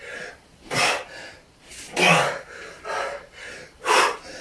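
A man breathing hard through an exercise set: four sharp, noisy breaths, about one a second, in time with his sit-up reps.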